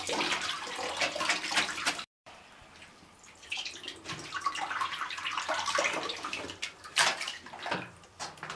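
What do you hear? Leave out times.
Water splashing and dripping as a string mop is dunked and wrung out in a plastic mop bucket's wringer basket.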